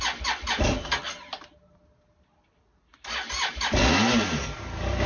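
Cold start of a BMW F800GS parallel-twin engine: the starter cranks it in quick even pulses for about two seconds without it firing, then after a short pause cranks again and the engine catches about three and a half seconds in, revs up and falls back, and keeps running.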